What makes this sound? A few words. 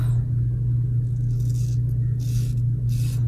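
safety razor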